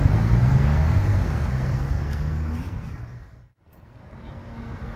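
Low steady rumble of a power wheelchair driving along a concrete sidewalk, with a faint motor hum. It fades almost to nothing just before four seconds in, then builds back up.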